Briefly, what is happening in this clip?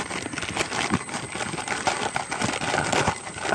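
Plastic courier mailer bag being torn open and crumpled by hand: faint crinkling and rustling of the plastic, with scattered small ticks.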